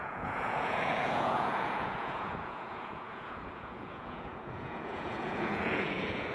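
Road noise of vehicles driving past on a highway: a rushing of tyres and wind that swells about half a second in and again near the end, as the solar car and its escort cars go by.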